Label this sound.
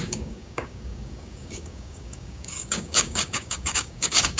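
sandpaper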